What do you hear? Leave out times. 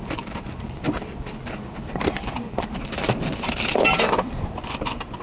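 Clicks, scrapes and rattles of hands handling air-conditioner pipework, tools and fittings.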